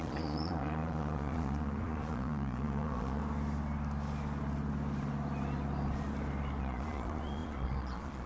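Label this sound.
vehicle engine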